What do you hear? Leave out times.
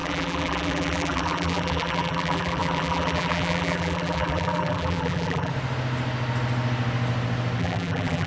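A British Rail Class 55 Deltic diesel locomotive, powered by twin Napier Deltic two-stroke engines, hauls a passenger train toward the listener. Its engine note grows steadily louder and its pitch drops and rises a few times.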